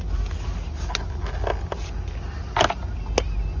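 Low steady hum with a few faint clicks scattered through it and one sharper click near three seconds in.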